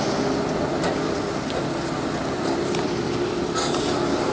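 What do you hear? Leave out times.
Vehicle engine idling steadily.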